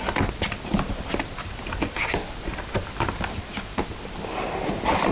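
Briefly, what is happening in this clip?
Cardboard box being handled and opened by hand: irregular taps, clicks and scrapes of the cardboard.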